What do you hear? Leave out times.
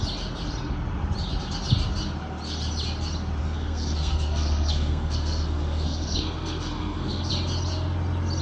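Steady low drone of a distant tractor engine running at working speed.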